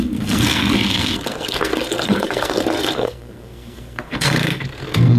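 Soapy water draining from a portable washing machine's hose and splashing into a plastic bucket. The water runs for about three seconds, eases off, and a short splash follows. Near the end a steady low hum sets in.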